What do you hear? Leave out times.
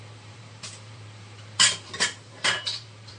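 Metal cookware and utensils clanking and clinking.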